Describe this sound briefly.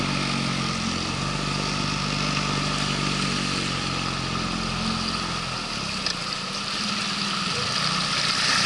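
Outboard jet motor on an inflatable boat running under load up a shallow rapid, its note rising and falling as the throttle changes, over the rush of water along the hull.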